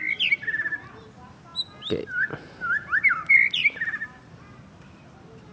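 Songbird, the white-rumped shama (murai batu), calling: a quick run of short chirps and whistled notes sliding up and down, stopping after about four seconds.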